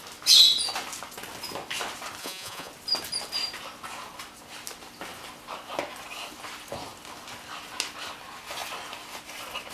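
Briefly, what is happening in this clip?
A puppy biting and tugging at a bite rag on a tile floor, whimpering, with the rag flapping and scuffing.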